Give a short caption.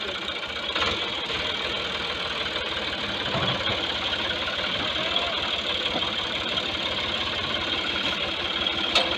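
Ford 4560 tractor's three-cylinder diesel engine running steadily under load as it hauls a loaded trailer slowly over a field bank.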